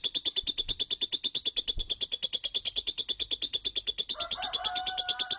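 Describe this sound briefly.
Lovebird's ngekek: a long, unbroken, harsh rapid chatter.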